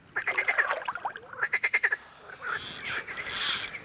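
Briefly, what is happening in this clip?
Frogs croaking in chorus, many short calls in quick succession.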